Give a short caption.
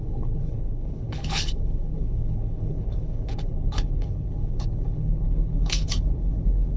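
Light metallic clicks and clinks as a gas canister with a small backpacking stove on top is handled and a folding wire canister stand is fitted to its base.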